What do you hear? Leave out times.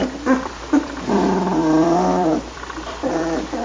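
Two-week-old Chinook puppies grumbling and squeaking.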